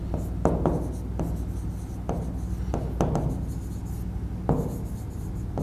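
Stylus writing on a pen tablet: irregular light taps and short scratching strokes as words are handwritten, over a low steady hum.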